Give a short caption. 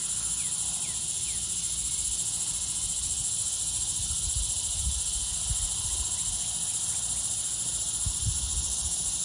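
A steady, high insect chorus buzzing throughout.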